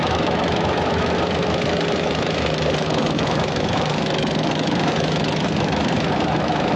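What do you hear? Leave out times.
Compact track loader's diesel engine running steadily under load as it pushes a pile of snow with a snow-pusher plow, with the blade scraping over packed snow.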